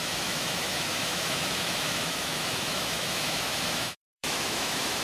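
Waterfall rushing, a steady roar of water plunging into its pool, cutting out completely for a moment about four seconds in.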